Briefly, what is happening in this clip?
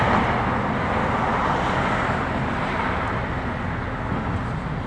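City street traffic.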